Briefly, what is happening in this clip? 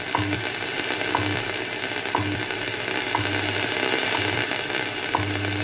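Hammarlund HQ-100 tube shortwave receiver playing a time-signal station.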